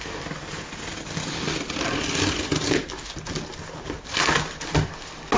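Cardboard shipping box being pulled and torn open by hand: rustling and crinkling of cardboard, with a few sharp snaps and cracks in the second half.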